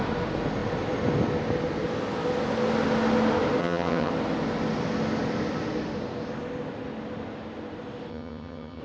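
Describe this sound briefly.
Passenger train hauled by an OSE class 220 ADtranz diesel locomotive passing close by.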